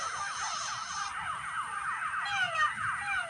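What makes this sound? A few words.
warbling tones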